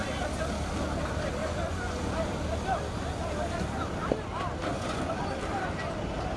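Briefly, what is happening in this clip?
Crowd chatter, many voices at once, over the steady low running of a mobile crane's engine as it lifts and swings a heavy load.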